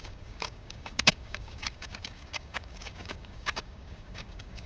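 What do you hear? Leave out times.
Steel spade digging in earth: irregular scrapes and knocks of the blade cutting into the soil and lifting it out, with clods dropping onto a heap of dug soil.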